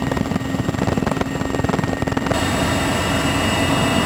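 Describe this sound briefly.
CH-53E Super Stallion helicopter in flight, heard from inside the cabin: steady rotor and turbine noise with high, thin whining tones.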